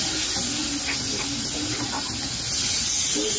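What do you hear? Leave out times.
Meat sizzling on a grill pan.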